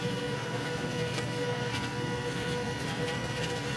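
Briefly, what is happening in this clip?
A steady hum with a few fixed tones, joined by several faint short taps or rustles.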